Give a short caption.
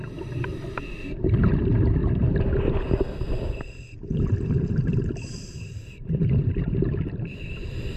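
Scuba diver breathing underwater through a regulator.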